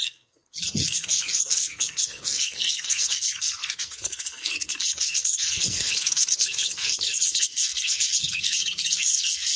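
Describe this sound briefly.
A flock of budgerigars chattering continuously: a dense, busy mix of chirps, squawks and warbles from many birds at once.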